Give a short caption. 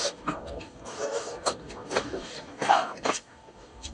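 Two people eating noodles and rice at close range: chewing and mouth noises, scattered short clicks, and breathing, with a couple of brief murmurs of voice.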